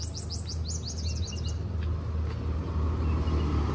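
A small bird singing a fast run of high, downward-sweeping chirps, about seven a second, for the first two seconds, over a steady low traffic rumble. A motorbike approaches and grows louder near the end.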